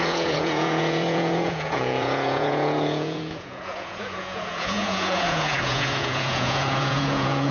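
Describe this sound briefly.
Race car engines on a hill climb, about five cars in turn.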